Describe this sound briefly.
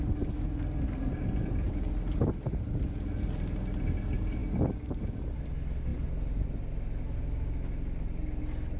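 Fishing boat's engine running steadily in a low drone.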